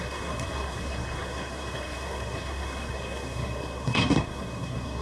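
Chicken wings simmering in a wok of braising liquid at medium heat, a steady bubbling. About four seconds in, a glass lid is set down on the wok with one brief clatter.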